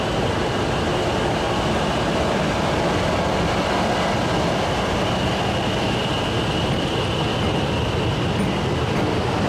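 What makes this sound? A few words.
bullet train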